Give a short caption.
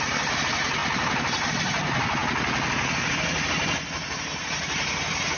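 Homemade bandsaw sawmill running, its blade cutting lengthwise through a teak log with a steady machine drone.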